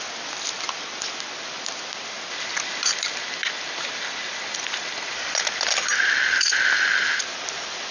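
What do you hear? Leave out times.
Small wood campfire crackling with scattered sharp pops under a frying pan of eggs.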